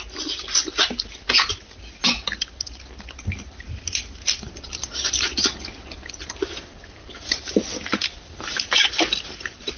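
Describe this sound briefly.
Eating red snow crab: irregular sharp clicks and cracks of crab shell being broken and picked apart, mixed with chewing and the clink of utensils on dishes.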